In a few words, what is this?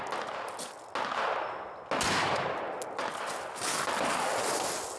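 rifle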